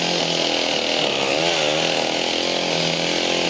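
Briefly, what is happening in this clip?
Gas string trimmer (weed wacker) running continuously, its engine pitch wavering up and down as the throttle is worked.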